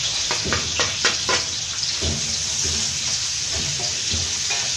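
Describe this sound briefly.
Chopped onions frying in oil in a large aluminium wok, with a steady sizzle. A spatula scrapes and knocks against the pan while stirring.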